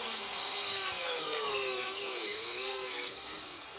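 Hand-held electric wood-cutting saw running through a wooden plank, its motor note dipping and recovering under load, then cutting off abruptly about three seconds in.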